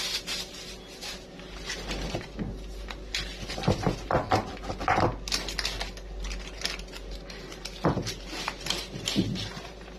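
A clear plastic food-prep glove crinkling as it is pulled off a hand, followed by scattered light knocks and taps as a tray lined with parchment paper is handled on the table.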